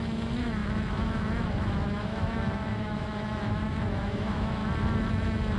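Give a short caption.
A multirotor drone's electric motors and propellers whining steadily, the pitch wobbling up and down as the motors change speed, with wind rumbling on the microphone.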